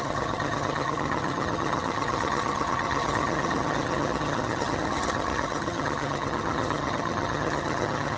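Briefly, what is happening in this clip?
Motorized outrigger fishing boat's engine running steadily under way, a constant unbroken drone.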